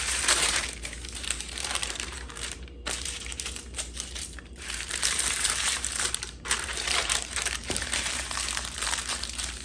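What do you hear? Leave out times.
Parchment paper crinkling and rustling as hands roll it tightly around a log of soft halwa, and later aluminium foil crinkling as the roll is wrapped, with a few brief pauses between handlings.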